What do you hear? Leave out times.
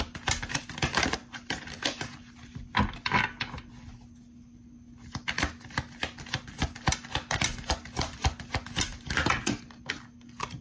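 A deck of tarot cards being shuffled by hand: rapid runs of crisp card clicks in two long spells with a short pause and a shorter spell between them.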